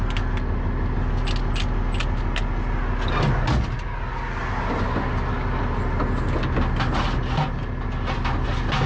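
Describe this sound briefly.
A truck engine idling steadily, with scattered metallic clicks and clanks of hand tools being handled.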